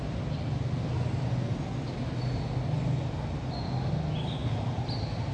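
Steady low outdoor rumble, with a few short, faint, high-pitched bird chirps scattered through the middle and later part.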